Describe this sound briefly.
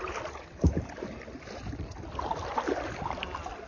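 Kayak paddling: paddle blades dipping and pulling through calm water, with water splashing and dripping off them in an uneven rhythm of strokes. A few sharp knocks stand out among the strokes.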